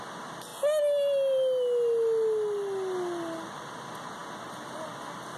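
A toddler's long vocal note about half a second in, one held sound sliding steadily down in pitch for nearly three seconds, over a steady rushing noise from an electric fan.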